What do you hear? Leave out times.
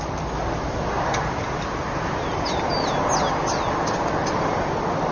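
Rufous-collared sparrows (tico-tico) giving repeated sharp chip calls in a territorial squabble.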